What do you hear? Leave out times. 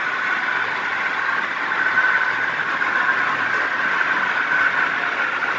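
Märklin HO model trains running on the layout: a steady whir of the small locomotive motors and wheels rolling on the track.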